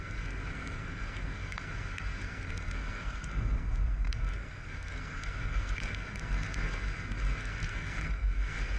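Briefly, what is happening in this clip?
Wind buffeting and rumble on the microphone of a camera riding on a Honda motorcycle in the rain, with the engine underneath and sharp ticks of raindrops hitting the camera housing.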